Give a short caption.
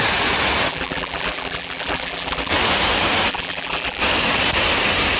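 Steady rush of water falling from an artificial waterfall into a swimming pool.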